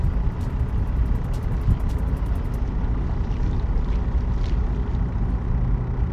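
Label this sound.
fishing reel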